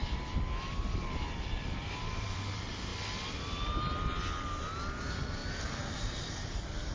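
The electric motor and two-blade propeller of a ParkZone BF-109G radio-control plane whine as it flies low past. The pitch wavers, then rises about four and a half to five and a half seconds in before fading. Heavy wind rumbles on the microphone.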